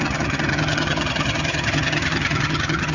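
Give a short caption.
Diesel locomotive's engine running as it pulls a train out of the station and passes underneath, a loud steady low drone.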